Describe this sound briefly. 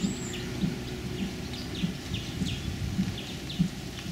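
Small square baler working.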